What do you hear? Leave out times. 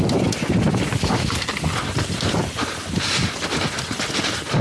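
Mountain bike riding over a rough dirt trail: an irregular run of knocks and rattles as it rolls over bumps, roots and rocks, over a steady rush of wind noise.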